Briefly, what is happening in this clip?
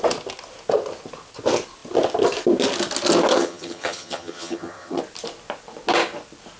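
Irish Water Spaniel puppy playing with its toys on a carpet.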